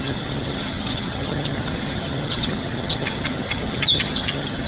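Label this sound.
animal chirps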